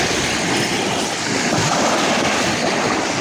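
Sea surf washing onto the shore, a steady rush that swells about one and a half seconds in.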